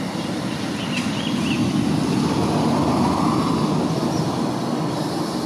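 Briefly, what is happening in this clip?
A vehicle passing at a distance.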